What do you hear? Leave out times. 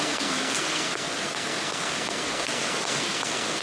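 Steady rush of a mountain stream, with scattered light clicks and ticks on top.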